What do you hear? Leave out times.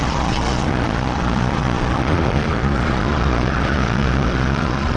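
Racing kart engine running hard at race speed, heard from onboard with wind rushing over the microphone.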